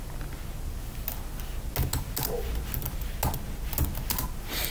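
Computer keyboard being typed on: a dozen or so separate keystrokes at an uneven pace.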